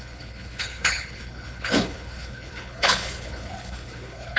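A few light clinks of small glass bowls being handled as ingredients are tipped into a steel pot of water, roughly a second apart.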